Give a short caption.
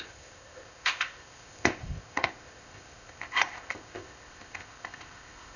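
Plastic push clips being prised out of a Suzuki Jimny's wheel-arch splash protector with a screwdriver: a series of irregular sharp clicks and snaps.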